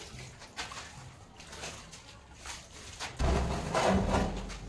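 Scraping and knocking as a granite slab is handled and set against the wall over a wet mortar bed, louder from about three and a half seconds in.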